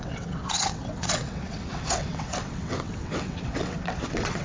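A crisp tortilla chip bitten with one loud crunch less than a second in, then chewed, with smaller crunches every half second or so.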